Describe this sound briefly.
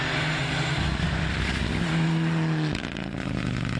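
Rally car engines run hard on a special stage, revving and stepping through gear changes.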